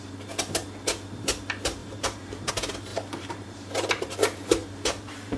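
Kitchen knife peeling strips of skin off a hand-held eggplant: a run of crisp, irregular snicks, a few a second, loudest about three and a half to four and a half seconds in. A faint steady low hum lies underneath.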